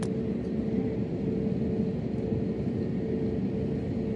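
Airliner's jet engines running steadily, heard from inside the passenger cabin: an even drone with a steady hum and low rumble. A single short click sounds about a quarter second in.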